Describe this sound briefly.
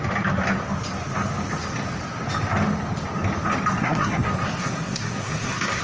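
Hydraulic excavator at work, its diesel engine running steadily with a held whine, and irregular clattering and cracking as it handles the cut tree branches.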